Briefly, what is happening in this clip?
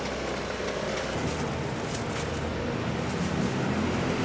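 A motor vehicle's engine running steadily and growing louder as it draws closer, over street noise.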